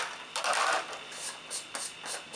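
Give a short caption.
Plastic packing wrap rustling and crinkling in irregular short bursts, with small clicks of handling, as a microscope objective is unwrapped from its small cardboard box.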